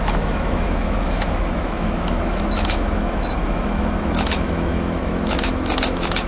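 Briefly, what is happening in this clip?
Class 66 diesel locomotive with a two-stroke V12 engine, running light and moving away, its engine drone slowly fading.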